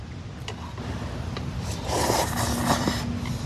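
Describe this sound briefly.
Eating sounds from a metal camp bowl and chopsticks.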